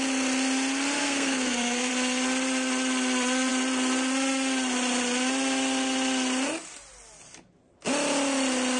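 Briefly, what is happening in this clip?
WAP K21 21-volt cordless drill-driver drilling into a concrete block: a steady motor whine with the bit grinding in the stone, dipping a little in pitch as it is pressed harder.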